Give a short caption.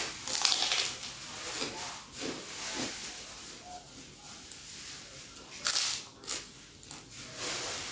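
Close-miked eating sounds: a person chewing, with irregular mouth noises and several louder short bursts.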